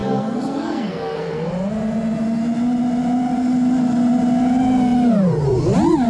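FPV racing quadcopter's brushless motors and propellers (T-Motor F60 Pro II 2500kv on a Supafly Flipmode) giving a loud, steady whine whose pitch follows the throttle. The whine rises about a second in, holds level, then drops sharply and swings back up near the end as the throttle is chopped and punched again.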